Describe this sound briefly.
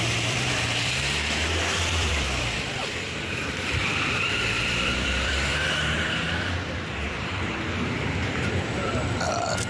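Street ambience: car engines running on the road alongside, with people's voices and an occasional knock.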